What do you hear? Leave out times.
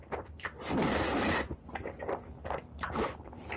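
Close-miked eating of spicy stir-fried ramen noodles.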